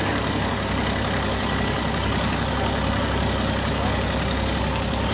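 Boat engine running steadily with an even low drone while the boat moves through the water.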